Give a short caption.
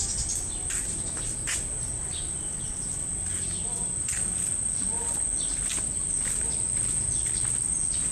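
Birds chirping over a steady high insect drone.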